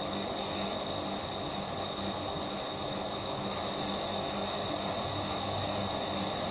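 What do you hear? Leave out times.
Night insect chorus.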